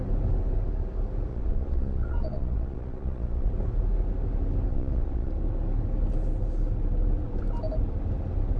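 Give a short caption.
Steady low rumble of a Daihatsu Move Custom RS kei car heard from inside its cabin in slow traffic: engine and road noise.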